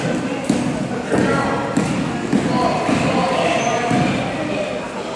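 A basketball bouncing on a gym floor: a few sharp, irregular bounces, about half a second, one second and two and a half seconds in, over indistinct voices.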